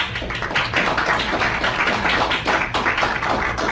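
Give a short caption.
Audience applauding.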